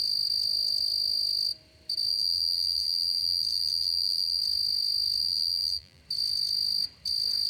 Soundscapes > Nature
Crickets at Night - Loud and isolated from noise
Crickets on the stoop at night and not much extraneous noise. The rattling sound is part of the sound of cricket wings. Zoom F3 with a pair of Clippy omnidirectional mics.
atmosphere, white-noise, soundscape, field-recording, background, background-sound, ambiance, crickets, atmospheric, ambient, country, ambience, noise, atmos, general-noise